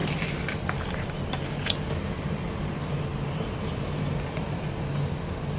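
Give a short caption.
Glossy photo cards and fingernails clicking and tapping on a tabletop as puzzle-card pieces are picked up and laid into place.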